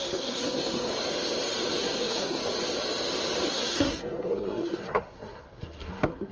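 Cutting torch running with a loud, steady hiss as it cuts a steel threaded rod, cutting off abruptly about three and a half seconds in; then a few light knocks.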